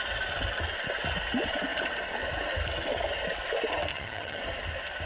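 Underwater ambience picked up by a camera below the surface: a muffled, irregular low rumble of water movement with soft knocks, over a faint steady hum.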